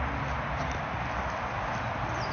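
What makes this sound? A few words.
ambience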